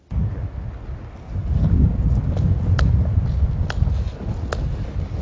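Skateboard wheels rolling over outdoor paving, a low rumble that starts under half a second in and grows louder about one and a half seconds in. From about two and a half seconds in, sharp clicks come closer and closer together: a golf ball bouncing on the ground.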